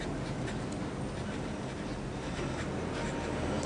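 Hero 501-1 fountain pen's fude nib scratching softly across paper in short strokes as Chinese characters are written.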